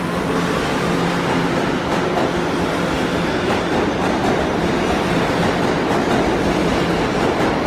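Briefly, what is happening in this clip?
R211T subway train accelerating out of a station.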